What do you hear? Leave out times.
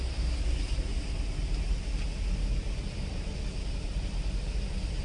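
Steady rumble and hiss of wind buffeting the microphone on a vessel under way at sea, with the boat's engine and rushing water underneath.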